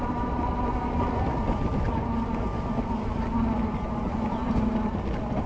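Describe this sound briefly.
A 750-watt, 48-volt fat-tire e-bike being ridden over grass at about 11 to 15 mph: a steady hum with a higher whine from the motor and 26x4-inch tyres over a rush of wind noise.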